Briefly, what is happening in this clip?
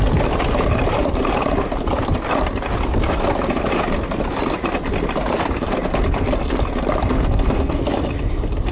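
Mountain bike rolling fast down a gravel track, with wind buffeting the handlebar camera's microphone as a heavy rumble under the crunch of tyres on gravel and constant rattling of the bike over bumps.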